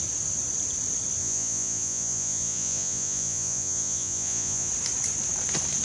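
A steady, high-pitched insect chorus, typical of crickets, with a few footsteps through leaf litter near the end.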